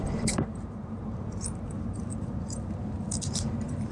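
Scissors cutting through a strip of lace: a sharp snip about half a second in, followed by a few faint small clicks.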